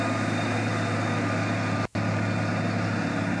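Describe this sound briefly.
Diesel engine of a logging truck and trailer running steadily as it approaches and passes, its note holding a constant pitch.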